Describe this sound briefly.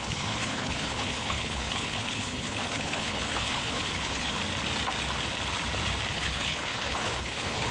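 Steady rushing noise of tyres rolling along a dirt road, with scattered small clicks and ticks of grit and stones.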